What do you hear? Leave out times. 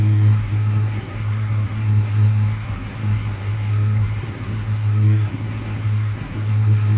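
Steady low machine hum, a deep drone that wavers a little in strength, with faint thin high tones above it.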